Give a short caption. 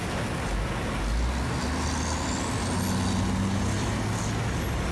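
Steady industrial din of a sugar cane unloading yard: the overhead crane's cane grab at work over running diesel engines, with a low engine hum throughout.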